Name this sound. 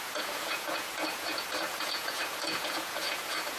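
model engine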